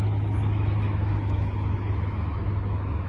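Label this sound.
motor vehicle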